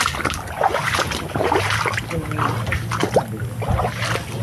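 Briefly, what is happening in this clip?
Footsteps wading through shallow, muddy stream water, a quick irregular series of splashes.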